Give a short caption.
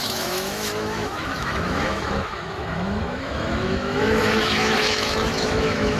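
Drift car's engine revving up and down at high revs while its tyres spin and squeal in a slide.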